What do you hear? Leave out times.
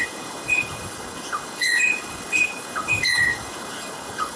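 Eastern rosella calling.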